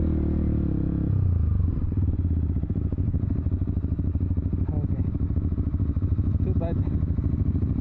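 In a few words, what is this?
motorcycle engine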